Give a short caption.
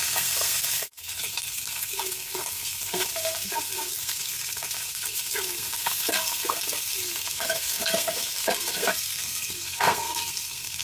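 Food dropped into hot oil.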